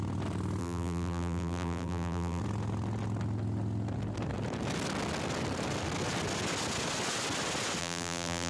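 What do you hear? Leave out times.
Motorcycle engine running steadily at cruising speed, with wind rushing over the microphone.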